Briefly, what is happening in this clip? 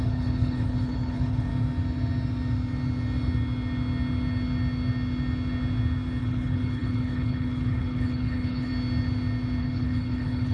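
Soviet-era Mil Mi-17 helicopter in cruise flight, heard from inside the passenger cabin: its twin turboshaft engines and rotor make a loud, steady drone with a deep rumble, a strong low hum, and several fixed higher whining tones.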